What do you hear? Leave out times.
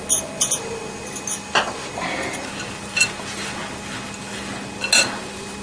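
Utensils and small dishes clinking and knocking against a glass mixing bowl while ingredients are handled. The clicks are scattered.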